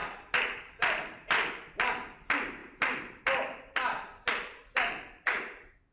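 Hand claps beating a steady marching tempo: twelve loud, evenly spaced claps, about two a second, keeping time for a count-in and eight marching steps.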